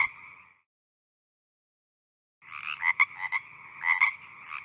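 A frog calling: a short run of croaks, a pause of about two seconds, then three more runs of croaks.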